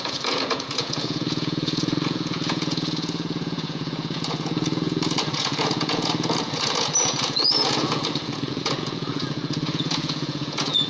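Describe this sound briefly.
Concrete mixer truck's diesel engine running steadily while its drum discharges wet concrete down the chute, with hoes and shovels scraping and knocking as the concrete is spread.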